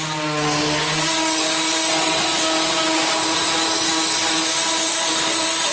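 Pipe organ holding loud, sustained chords, with the notes changing about a second in.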